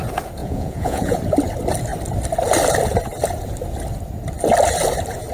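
Water splashing and sloshing at the side of a boat as a large catfish is held in the water by its lip, with louder splashes about two and a half and four and a half seconds in.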